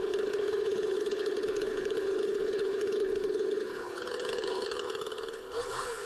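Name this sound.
chainsaw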